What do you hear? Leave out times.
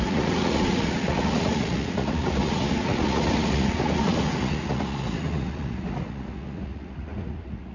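Tobu 9050 series electric train passing close by, its wheels clacking in a regular run over the rail joints, with a thin steady whine.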